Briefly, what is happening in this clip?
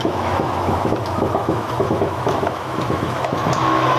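Handling noise of a rubber anode cap being worked onto the anode connector of a CRT television's picture tube: rubbing and many small clicks and taps of the cap, lead and fingers against the glass.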